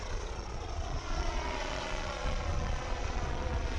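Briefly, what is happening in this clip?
Paramotor's backpack propeller engine droning overhead, its pitch sweeping up and down several times as it flies past and away.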